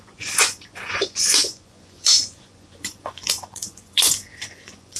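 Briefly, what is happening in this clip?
Close-miked eating of boiled snow crab legs.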